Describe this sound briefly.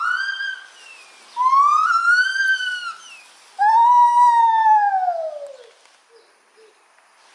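Lar gibbon calling.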